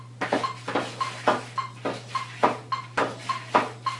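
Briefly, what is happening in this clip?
Hockey stickhandling on a hard floor: the stick blade knocks the puck side to side in quick, rhythmic clacks.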